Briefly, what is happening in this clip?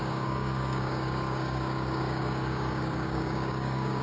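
Pressure washer's small engine running steadily, with the hiss of high-pressure water under a rotary surface cleaner on concrete.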